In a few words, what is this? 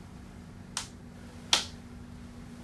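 clicks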